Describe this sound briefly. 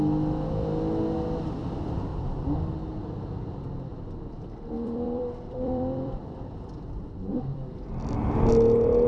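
Porsche 911 flat-six engines heard from inside the cabin, accelerating through the gears. First the 991.1 Carrera's 3.8-litre naturally aspirated flat-six revs up in short rising pulls.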